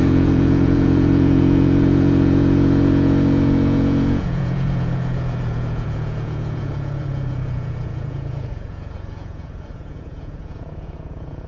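Dayun Flasher 200 motorcycle engine running at a steady road speed with a rushing hiss of wind, then about three and a half seconds in its note drops away abruptly as the throttle is closed and the bike slows; it grows steadily quieter toward the end.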